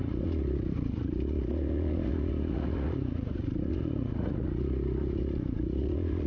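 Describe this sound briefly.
KTM 500 dual-sport motorcycle's single-cylinder four-stroke engine revving up and down over and over as the throttle is opened and closed, with occasional clattering.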